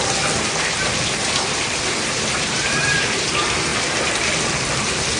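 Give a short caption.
Heavy rain falling steadily: a dense, even hiss with many individual drops ticking close by.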